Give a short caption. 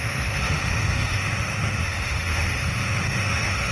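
Steady wind noise buffeting the microphone of a kiteboarder's camera, with a low, fluctuating rumble and the rush of the board skimming over choppy sea water.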